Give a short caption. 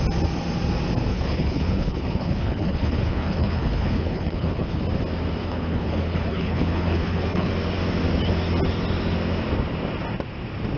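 Racing kart engine at full throttle, heard from onboard the kart.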